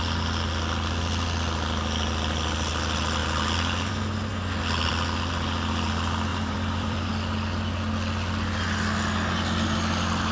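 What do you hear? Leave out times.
Heavy diesel engines running with a steady low drone.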